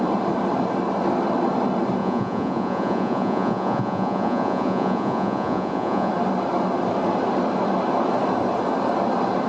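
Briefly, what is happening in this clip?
Running noise of a moving passenger train heard from inside the carriage: a steady rumble of wheels on rail.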